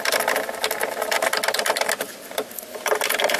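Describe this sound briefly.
Hand screwdriver turning screws through a plastic speaker adapter ring into a car door: scratchy turning noise and small clicks.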